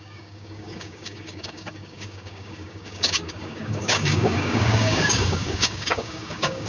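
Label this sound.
knocks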